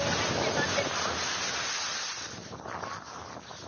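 Loud, steady rushing of a large waterfall close by, mixed with wind buffeting the microphone; it starts abruptly.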